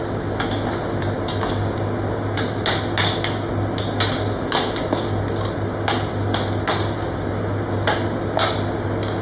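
Irregular sharp clicks and ticks, about two a second, from thin rods swinging beneath hanging rubber bellows and striking one another. A steady low hum runs beneath them.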